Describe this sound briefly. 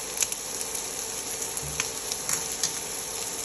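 Half-cooked marinated prawns sizzling in hot oil in a flat non-stick pan, a steady sizzle with a few sharp pops and spits scattered through it.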